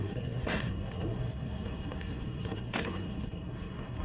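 Two sharp knocks about two seconds apart as grocery items are pulled off a store shelf and handled, over a low steady background hum.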